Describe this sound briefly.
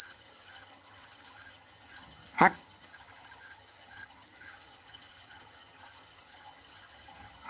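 Crickets chirping steadily in a fast, high pulsing trill.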